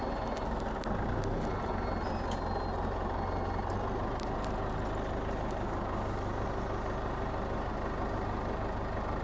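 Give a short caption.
Old forklift's engine running steadily with a low hum as the truck is driven.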